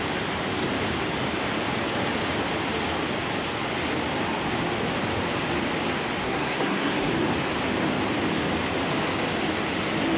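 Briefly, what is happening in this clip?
Steady rush of falling and splashing water, an even hiss with no breaks.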